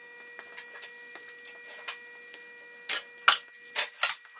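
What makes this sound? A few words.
welder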